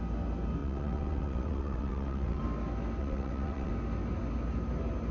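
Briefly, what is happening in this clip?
Steady low background rumble with a faint hum, even throughout, with no distinct events.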